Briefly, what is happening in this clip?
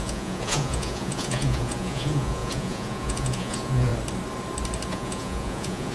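Scattered light clicks and taps of a computer mouse and keyboard over a steady low hum.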